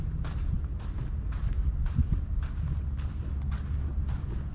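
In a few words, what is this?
footsteps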